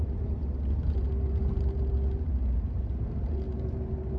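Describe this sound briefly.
Subaru Impreza 2.5RS with its 2.5-litre flat-four cruising at a steady speed: a constant low engine and road-noise drone.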